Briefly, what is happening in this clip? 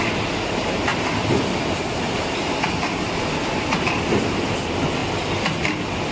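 Aluminium-foil blister packing machine running: a steady mechanical clatter with irregular light clicks and knocks throughout.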